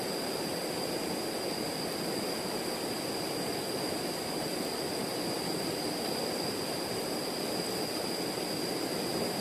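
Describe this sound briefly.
Swift river water rushing steadily over and around rocks, an even, unbroken rush of water.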